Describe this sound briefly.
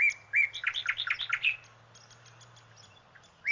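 A songbird singing.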